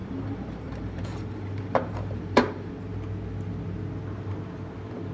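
Two sharp clicks, about half a second apart, from a clear plastic display case being handled as its cardboard sleeve comes off, over a steady low hum.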